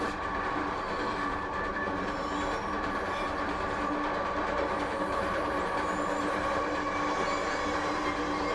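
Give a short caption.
Playback of an electroacoustic composition over loudspeakers: a dense, continuous texture of noise and sustained tones.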